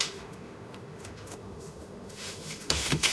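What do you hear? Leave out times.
Hands rubbing and pressing a tissue-covered wooden star ornament on a kraft-paper work surface.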